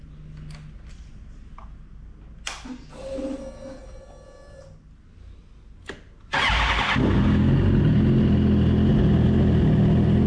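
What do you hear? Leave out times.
A few clicks and a short whir.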